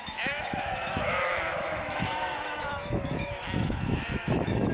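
A large flock of range sheep, ewes and lambs, bleating in many overlapping calls. A run of low thumps builds through the second half and is loudest near the end.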